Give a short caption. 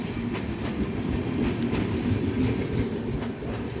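LHB coaches of an express train running past close by on the adjacent track: a steady rumble with wheels clicking and clattering over rail joints.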